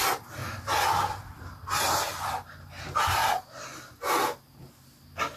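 A man breathing hard from exertion, about six loud breaths in and out, roughly one a second.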